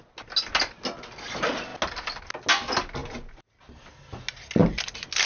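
Handling noises on a wooden workbench: a string of irregular knocks, clicks and clatters as yellow plastic bar clamps and a tape-wrapped knife are picked up and set down. The sound cuts out briefly about two-thirds of the way through.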